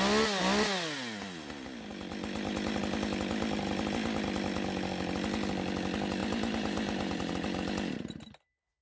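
Husqvarna 545 AutoTune chainsaw's two-stroke engine blipped up and down in a couple of quick revs, then settling to a steady idle. The sound cuts off suddenly near the end.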